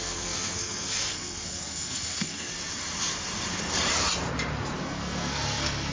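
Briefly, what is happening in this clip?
Gas cutting torch hissing steadily as its flame heats the steel shell of a motorcycle muffler, over a low shifting drone.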